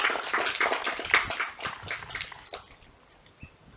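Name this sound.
applause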